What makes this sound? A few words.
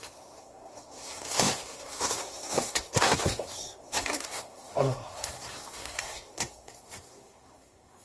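footsteps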